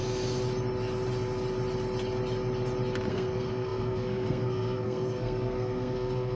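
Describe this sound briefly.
Heavy diesel engines of dump trucks and wheel loaders running steadily: a constant low hum with a steady whine over it, broken by a few short knocks.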